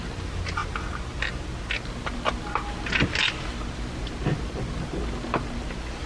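Scattered small clicks and rustles of a plastic sunglass holder being handled and fitted against the roof grab-handle mounting clips, then held in place while a screwdriver starts the first screw. The sharpest clicks come a little past the middle and once more near the end.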